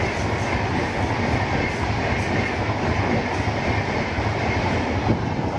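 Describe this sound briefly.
Indian Railways express train's passenger coaches running through a station at speed: a loud, dense, steady rushing rumble and rattle of wheels on track.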